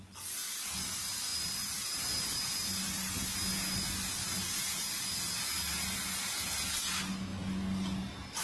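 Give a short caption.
CNC fiber laser tube cutter cutting 1 mm stainless steel pipe.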